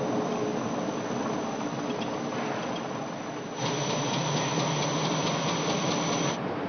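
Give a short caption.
Car factory machine noise: a steady mechanical hum.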